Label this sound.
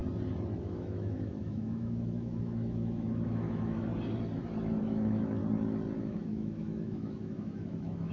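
engine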